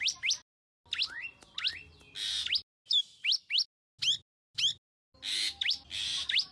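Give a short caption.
Common tailorbird calling.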